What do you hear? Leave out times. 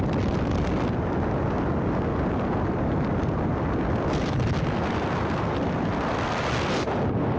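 Loud wind buffeting the microphone over road noise from a Chevrolet car driving at speed.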